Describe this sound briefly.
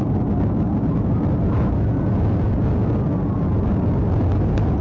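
Police car siren wailing in slow rising and falling sweeps, heard from inside the pursuing patrol car over heavy engine and road noise at highway speed.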